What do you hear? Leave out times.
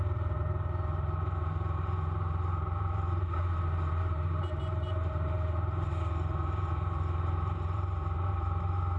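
Motorcycle engine running at road speed under heavy wind rush.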